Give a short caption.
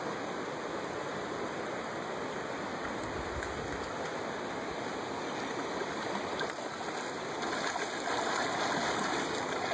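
Steady rush of flowing river water.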